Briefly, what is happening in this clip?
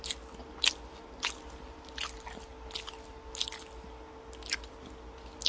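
Close-up mouth sounds of someone chewing a double cheeseburger.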